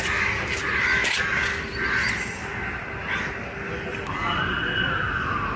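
Birds calling in short repeated calls about once a second, with a long tone in the second half that rises and then slowly falls.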